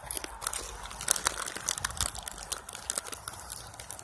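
A young goat crunching in-shell peanuts close up, a quick irregular run of crunches, with the plastic peanut bag crinkling.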